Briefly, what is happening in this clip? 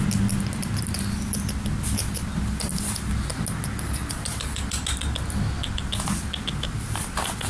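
Kitten playing on a woven floor mat: irregular small clicks, ticks and scratches of its claws and paws, coming in quick clusters.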